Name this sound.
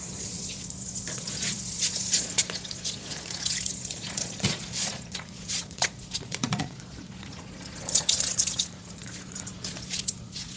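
watering can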